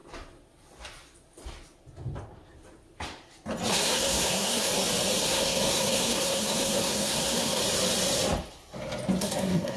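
Kitchen tap running hard into a saucepan for about five seconds, then shut off sharply, followed by a softer, uneven stretch of water and handling sounds. A few light knocks come before the water starts.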